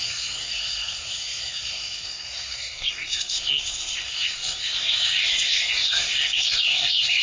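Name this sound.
birds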